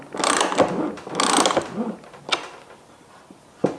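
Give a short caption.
Scattered light clicks and scrapes of a thin steel plate being worked into a slot in a plywood part.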